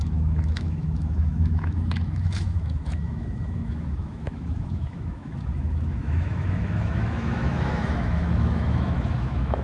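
Steady low outdoor rumble with a few light clicks, and a car passing in the street about six seconds in, swelling and fading away over about three seconds.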